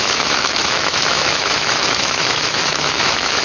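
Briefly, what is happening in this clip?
Heavy rain pouring steadily onto a wet paved lane and roofs, an even hiss that holds without let-up.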